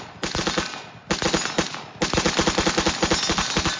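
AR-15 short-barreled rifle with a 7-inch 5.56 barrel firing rapidly: a few quick bursts of shots, then a fast, unbroken string of shots from about two seconds in.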